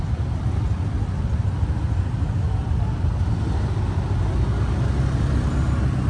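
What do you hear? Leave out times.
Steady traffic noise heard from a motor scooter riding slowly through congested traffic: small scooter engines running and road noise around, heaviest in the low end, with no sudden events.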